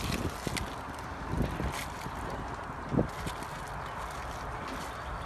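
Handling sounds of Bondo body filler being packed by gloved hands into a wooden form: plastic rustling and scattered clicks, with a few soft knocks. There is steady background hiss throughout.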